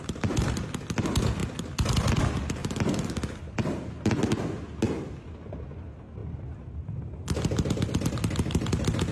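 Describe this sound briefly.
Firework cakes firing: rapid strings of pops and bangs, at times so dense they run together into continuous crackling volleys.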